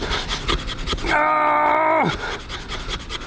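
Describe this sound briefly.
A thin rod scraped hard and fast along a wooden board, quick regular rasping strokes while trying to light a fire.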